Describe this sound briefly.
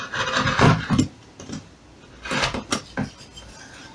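Hand-pushed carving chisel cutting into limewood: short scraping cuts in an irregular rhythm, with a few sharp clicks among them.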